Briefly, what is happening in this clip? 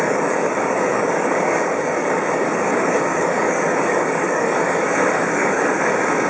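Helicopter engine and rotor noise heard steadily from inside the cabin in cruising flight: a dense, unbroken drone with faint steady whines over it.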